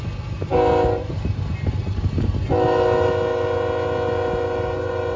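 Diesel locomotive's multi-chime air horn: a short blast, then about two seconds later a long blast held for three and a half seconds, the short-then-long close of a grade-crossing horn signal. Under it runs the low rumble of the moving train.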